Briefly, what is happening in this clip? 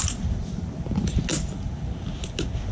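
A few sharp, separate clicks and knocks.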